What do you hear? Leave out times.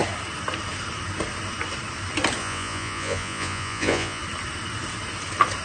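Salad being tossed by hand in a plastic bowl: scattered light knocks, clicks and rustles at irregular intervals over a steady faint hiss.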